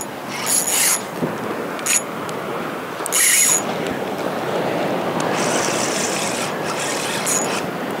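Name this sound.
fishing reel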